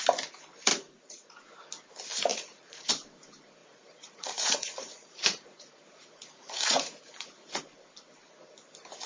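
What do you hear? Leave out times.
A tarot deck being shuffled by hand.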